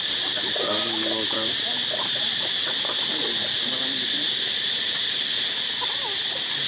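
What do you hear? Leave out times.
Steady high-pitched insect drone, like crickets, with faint short voices or calls rising and falling now and then.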